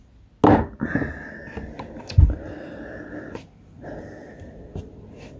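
Objects being handled and set down on a desk. A sharp knock comes about half a second in and is the loudest sound; a dull thump follows a little later, with faint scraping and rustling in between.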